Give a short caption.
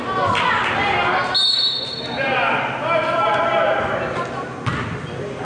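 Live sound of a youth basketball game in a large, echoing gym: players and spectators shouting over a ball bouncing on the hardwood floor.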